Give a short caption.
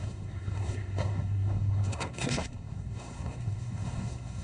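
Footsteps and scuffing on dry grass and dirt.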